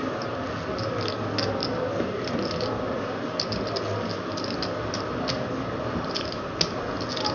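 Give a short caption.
Poker chips clicking as players riffle and stack them.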